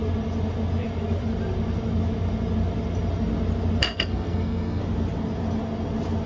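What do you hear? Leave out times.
Steady mechanical hum with a few light clinks of metal serving utensils against ceramic bowls and plates.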